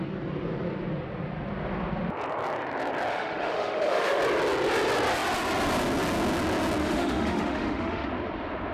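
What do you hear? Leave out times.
Fighter-jet noise.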